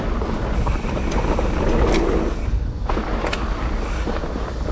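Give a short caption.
Mountain bike descending a dirt trail: tyres on dirt and stones, with the bike rattling and knocking over bumps and wind buffeting the microphone.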